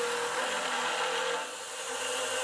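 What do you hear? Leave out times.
Precision Matthews PM25MV CNC mill face-milling an aluminium block with an insert face mill.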